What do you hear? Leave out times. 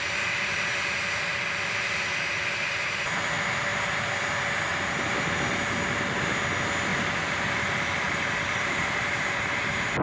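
A-10 Thunderbolt II's twin turbofan engines running on the ground: a loud, steady rushing noise with a high whine, its tone shifting abruptly a few times.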